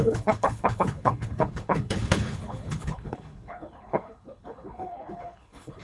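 Shamo rooster pecking at a wall: a quick run of sharp taps, about three or four a second, for the first three seconds, then fewer and fainter.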